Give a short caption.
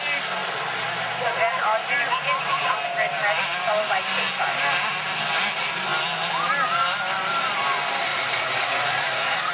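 Several racing go-kart engines running hard on track, their whine rising and falling in pitch again and again as the karts accelerate, lift off for corners and pass by.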